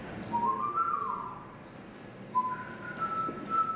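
A person whistling a tune in two short phrases of held notes that step upward in pitch.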